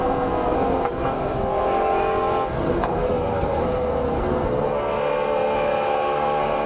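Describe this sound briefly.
Ford Shelby GT350's flat-plane-crank 5.2-litre V8 recorded through an exhaust microphone, running at high revs under full throttle.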